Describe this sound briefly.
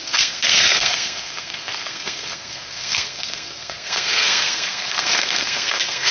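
A long bamboo pole being handled and dragged through undergrowth.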